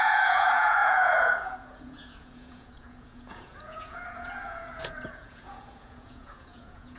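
A rooster crows loudly for about two seconds, then a second, fainter crow follows about three and a half seconds in.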